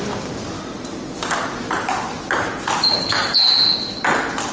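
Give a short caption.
Table tennis rally: the ball clicks back and forth off the paddles and the table, some hits ringing with a short high ping.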